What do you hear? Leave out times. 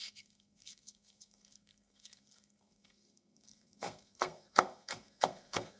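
Kitchen knife chopping a red chili pepper on a wooden cutting board.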